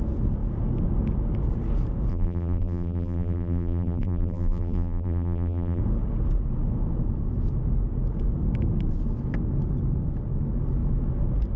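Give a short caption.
Steady low rumble of a car on the road, engine and tyre noise with no change in pace, with faint scattered ticks above it.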